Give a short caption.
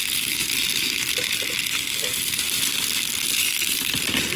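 Sliced vegetables sizzling loudly in hot oil in a frying pan on a camp gas stove. The sizzle jumps up suddenly as the slices go in.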